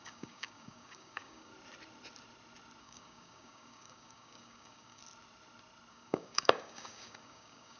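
Stone seal dabbed over and over into a dish of red seal paste: a run of soft taps and small clicks, then two louder knocks about six seconds in.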